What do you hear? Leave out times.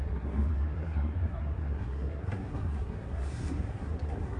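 Low, steady rumble of a train's running noise heard from inside the passenger car as it pulls into a station platform.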